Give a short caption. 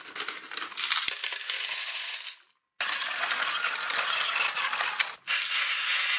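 Small gravel stones clattering and rattling against hard plastic toy trucks and an excavator bucket as they are scooped and poured. The clatter comes in long dense stretches with brief pauses.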